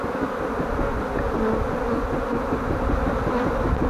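A swarm of honeybees in flight buzzing all around, many bees' wingbeats overlapping. Single bees pass close, their hum wavering up and down in pitch.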